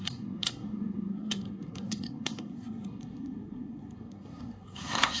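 Plastic Lego bricks clicking as they are handled and pressed onto the model, a scattered run of small sharp clicks. Near the end comes a denser rustle and clatter, like loose bricks being rummaged. A steady low hum sits underneath.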